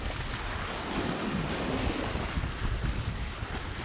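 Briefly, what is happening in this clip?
Wind buffeting the microphone over the rush of sea water along the hull of a sailing yacht under way at speed.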